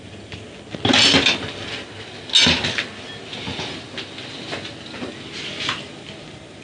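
Dishes clattering in a stainless steel sink as a raccoon handles them: two loud clatters, about a half and two seconds in, with faint scattered clinks in between and after.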